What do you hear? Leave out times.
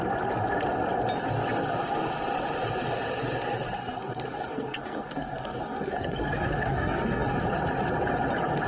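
Scuba diver breathing through a regulator, heard underwater through a GoPro housing: a continuous rush and rumble of exhaled bubbles.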